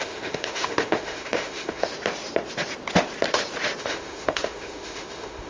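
A hand kneading sticky fathead dough of melted mozzarella, egg and almond flour in a mixing bowl: faint, irregular short clicks and taps. They stop about four and a half seconds in.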